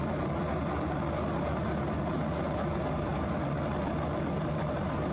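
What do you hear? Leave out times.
Steady airliner cabin noise in cruise: the rush of airflow and jet engines, loud with a deep rumble.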